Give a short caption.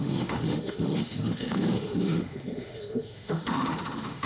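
Domestic pigeons cooing.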